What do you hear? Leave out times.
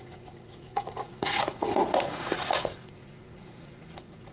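Potting soil scooped from a plastic bucket with a cup and poured into a plastic plant pot.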